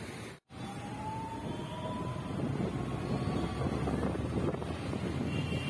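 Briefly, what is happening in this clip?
Wind rushing over the microphone on a moving motorbike, with traffic noise and a faint engine whine that rises in pitch.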